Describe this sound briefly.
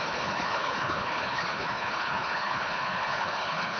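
Twin CFM56-7B turbofans of a Boeing 737-700 running on the runway: loud, steady jet noise with a high fan whine.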